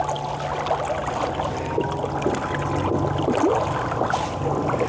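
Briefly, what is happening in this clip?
Electric outboard and trolling motors running.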